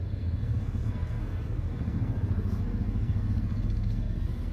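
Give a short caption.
Car engine idling.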